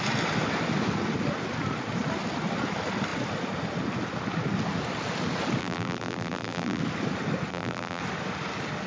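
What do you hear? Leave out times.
Steady wind and waterside noise with a low rumble underneath: wind on the microphone and waves, with no distinct events.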